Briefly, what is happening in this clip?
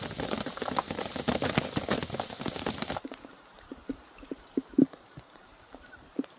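Steady rain falling, a dense hiss of fine drops.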